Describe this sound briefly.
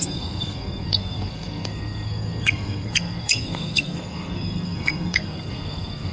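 Steady high-pitched cricket chirring.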